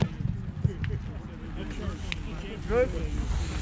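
American football placekick: the kicker's foot strikes the ball off the holder's hold with one sharp, loud thud about a quarter second in. A fainter click follows about two seconds later.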